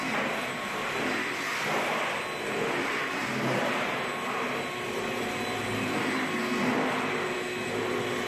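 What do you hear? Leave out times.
A motor-driven machine running steadily: a continuous rushing noise with a constant thin whine over it.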